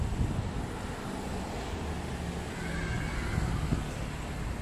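Steady low background rumble of ambient noise, with no single clear source standing out.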